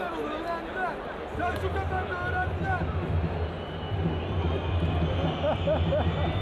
Seyrantepe a great Saturday evening I came to the Turk Telekom Arena Stadium. Galatasaray – Gençlerbirliği match I started to save during the ambiance on the inside. This is really a very noisy place. To lower than -20 decibels during registration had preamfi. It was extremely large and splendid interior acoustics.
P. S. Galatasaray defeated the first half while the second half 0-2. 3-2 in the state to have brought. Listen to recordings that were recorded in the moments where the score to 2-2.